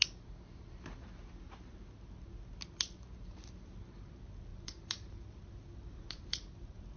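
Flashlight tail switch clicked on and off: four pairs of sharp clicks, each a press and release about a fifth of a second apart, spaced a couple of seconds apart. The first pair is the loudest.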